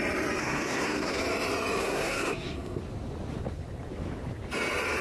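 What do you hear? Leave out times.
Aerosol can of marking spray paint.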